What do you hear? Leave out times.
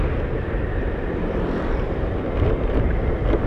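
Steady running noise of a moving vehicle on a rough road.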